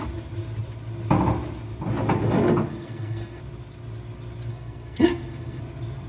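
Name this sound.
refrigerator door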